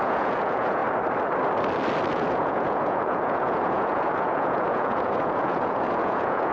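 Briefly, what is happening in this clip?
Airflow rushing over the microphone of a camera mounted on a flying RC model plane.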